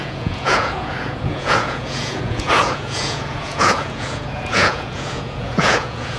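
A man breathing hard and forcefully in rhythm with weighted reps, one sharp breath about every second.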